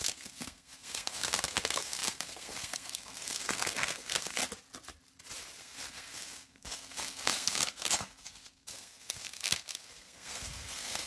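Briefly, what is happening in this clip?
Bubble-wrap packing being pulled off and handled, crinkling and rustling in irregular spells with short pauses between them.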